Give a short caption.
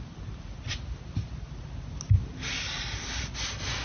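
Graphite pencil scratching on paper in many short strokes.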